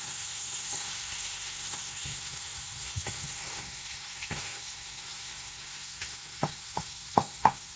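Potato masala sizzling gently in oil in a pan on a low gas flame while a wooden spatula stirs and scrapes through it. There are several sharper taps of the spatula against the pan about three-quarters of the way in.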